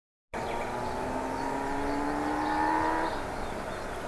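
After a brief silence, a motor engine's drone rises slowly in pitch and stops about three seconds in, over steady outdoor background noise.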